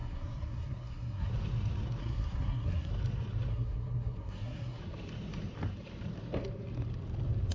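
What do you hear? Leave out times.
Steady low rumble of wind buffeting the microphone and road noise while riding a bicycle.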